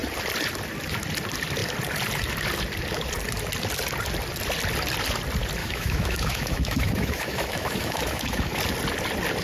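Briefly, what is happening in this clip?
Wind rumbling on the microphone during a walk outdoors, with scattered light clicks and a few low thumps.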